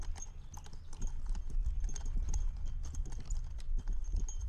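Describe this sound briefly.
Garden Weasel rotary cultivator's metal star tines clattering and scraping as the tool is rolled back and forth through loose topsoil, working grass seed into a bare patch. The rattling runs as a steady stream of clicks.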